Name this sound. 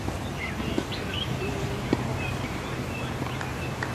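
bird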